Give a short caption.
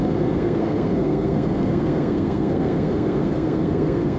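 Steady cabin noise inside an Airbus A320neo in flight: its CFM LEAP-1A engines and the air rushing past the fuselage make one constant low-pitched rush that does not change.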